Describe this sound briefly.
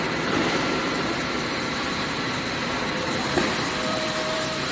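Electric-motor-driven vacuum dispersing mixer running.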